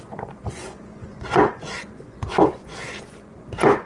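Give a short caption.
A McCullen S7 Camp Bowie knife with an 8-inch blade cutting through red potatoes and striking a wooden cutting board: about eighteen sharp chops at an uneven pace.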